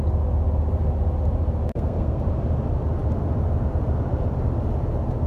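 Steady low road rumble inside a moving car's cabin at highway speed. About one and a half seconds in, the sound drops out for an instant.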